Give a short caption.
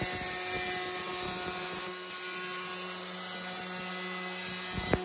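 Shijing 9063 automatic tile-cutting rail saw running steadily, its motor humming in a set of held tones while the factory diamond blade cuts through a porcelain stoneware slab.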